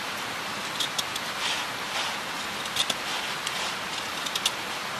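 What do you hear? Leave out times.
Wood fire crackling in a small wood-burning stove: irregular pops and snaps over a steady hiss.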